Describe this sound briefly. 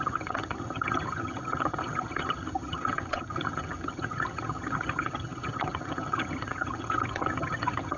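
Water splashing and lapping around a paddled small boat.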